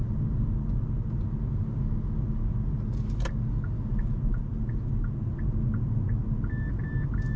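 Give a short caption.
Hyundai Kona Hybrid driving on city roads.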